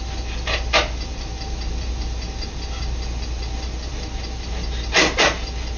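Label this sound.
clicks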